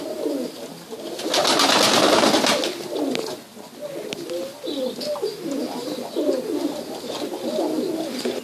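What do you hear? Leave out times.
Domestic feather-footed pigeons cooing repeatedly in low, wavering coos.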